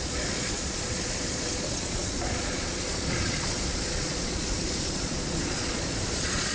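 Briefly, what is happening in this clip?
Victorian Railways R-class 4-6-4 steam locomotive R766 moving slowly with a steady hiss of escaping steam.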